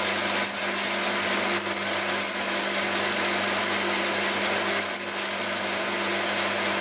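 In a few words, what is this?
lathe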